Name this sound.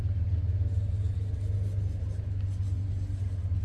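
paper handling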